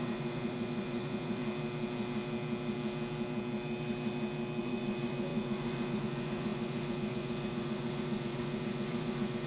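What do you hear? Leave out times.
Taig lathe running steadily while a hand-swung ball turning tool takes a very light finishing cut on a small 304 stainless steel ball.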